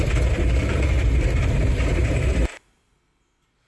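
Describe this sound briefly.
Steady driving noise from inside a car's cabin on a wet, waterlogged road: a loud low rumble of engine and tyres on water.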